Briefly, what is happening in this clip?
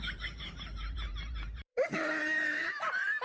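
Laughter.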